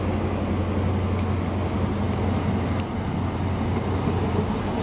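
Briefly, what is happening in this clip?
Cross Country HST passing, its Class 43 power car's MTU V16 diesel giving a steady low drone under power, with the coaches rumbling over the rails.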